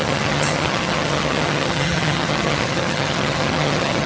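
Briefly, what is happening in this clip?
Steady background hiss of a hall's room noise.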